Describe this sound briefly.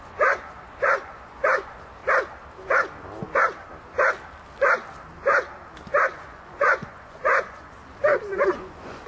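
A dog barking steadily at a helper standing in a blind, in the bark-and-hold exercise of protection work.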